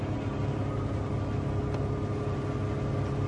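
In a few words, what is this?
tractor engine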